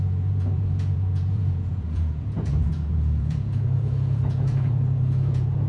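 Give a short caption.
Diesel railcar's engine running under power, heard from inside the front of the car as a steady low drone.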